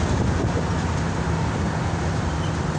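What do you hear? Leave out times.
Steady engine and road noise heard from inside a moving coach bus, a constant low drone.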